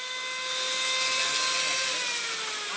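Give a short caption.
Angle grinder cutting a metal grille.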